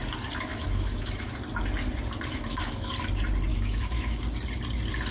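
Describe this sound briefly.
Water being poured steadily into a cooking pot.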